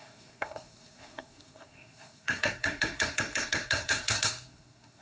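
Wooden spoon knocking against the slow cooker's stoneware crock while stirring sauce: a few faint taps, then a quick, even run of sharp clicks, about eight a second, for about two seconds, and one louder knock near the end.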